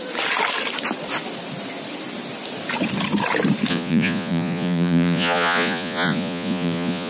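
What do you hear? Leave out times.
Water splashing and sloshing in a metal bucket of pond water holding live, freshly caught rui (rohu) fish, as fish are dropped in and a hand moves among them.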